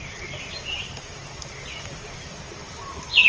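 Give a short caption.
Small birds calling in the tree canopy.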